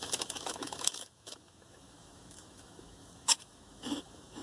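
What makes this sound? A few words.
snack bag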